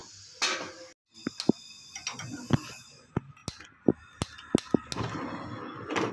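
A canister butane brazing torch being handled at an air conditioner's pipework: a string of sharp clicks and knocks, then a steady hiss from about halfway through.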